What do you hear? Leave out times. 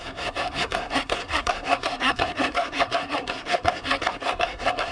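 Hand saw cutting through a Douglas fir board in quick, steady back-and-forth strokes, the teeth rasping through the wood.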